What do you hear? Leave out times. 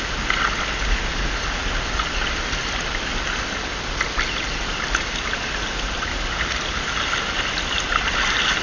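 Kayak paddling on a flowing creek: a steady rush of moving water with scattered small splashes and drips from the paddle blades, over a low, steady rumble.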